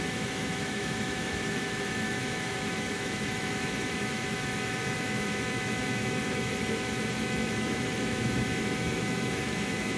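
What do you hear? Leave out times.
A motor whine with a rush of air and many steady overtones, holding one pitch.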